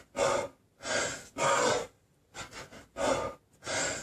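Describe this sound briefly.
Heavy, forceful breathing of a man working through a long set of kettlebell snatches: short, sharp breaths in and out in a steady rhythm that follows the swings.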